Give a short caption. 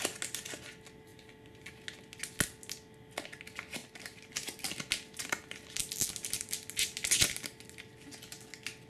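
Foil booster-pack wrapper crinkling in the hands, with many small clicks and snaps of trading cards being handled.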